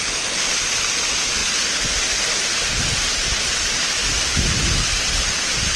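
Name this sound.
waterfall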